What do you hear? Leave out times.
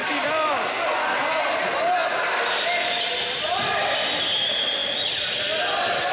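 A large group of students shouting and cheering in an echoing sports hall, over running feet thudding on the court floor.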